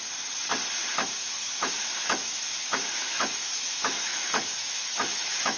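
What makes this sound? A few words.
steam pump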